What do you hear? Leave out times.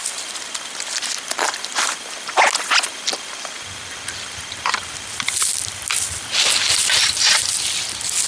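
Rustling in dry grass and leaf litter with scattered sharp clicks, like footsteps and handling.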